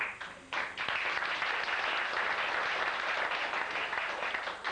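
Audience applauding: a few scattered claps, then full, steady applause from about a second in, breaking up into single claps near the end.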